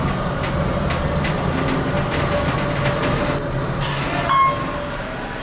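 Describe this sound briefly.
Ride noise inside a 1992 Otis Series 2 hydraulic elevator car travelling down: a steady low rumble and hum with faint clicks.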